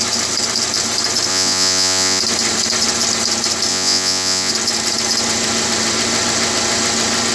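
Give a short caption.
Car engine idling while its slipping alternator drive belt gives a rapid, high squealing chirp.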